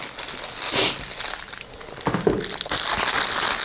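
Plastic bags crinkling and rustling as bagged power cables are handled and lifted out of a cardboard box. There are a few knocks about a second in and again past the middle, and the crinkling gets denser near the end.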